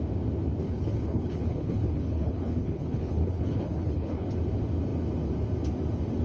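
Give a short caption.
Steady cabin noise of a Bombardier CRJ900 regional jet in flight: the low, even drone of its engines and the airflow, heard from inside the cabin.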